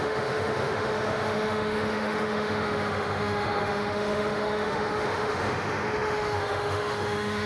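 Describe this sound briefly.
Heavy snow-clearing machinery engine running with a steady, continuous drone.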